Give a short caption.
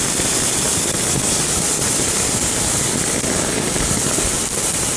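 Lego plastic burning under a red-hot steel muzzle brake: a steady hiss with a few faint scattered crackles.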